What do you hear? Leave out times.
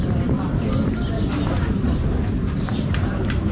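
Footsteps on stone paving, sharp irregular clicks, over a steady low rumble. Indistinct voices of people nearby run underneath.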